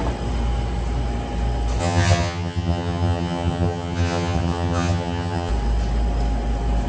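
Steady low rumble and hum of in-store refrigeration or ventilation machinery, with a faint steady whine above it. A few brief rustles come through about two, four and five seconds in.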